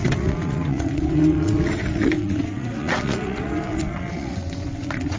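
Penned steers bawling, several calls overlapping without a break, with a few sharp knocks scattered among them.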